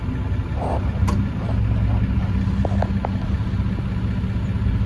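Vehicle engine idling with a steady low hum that grows a little stronger about two seconds in, with a few light clicks.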